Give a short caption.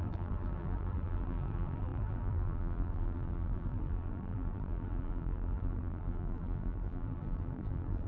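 Steady road and tyre noise with a low engine hum, heard from inside a car's cabin while driving on a highway.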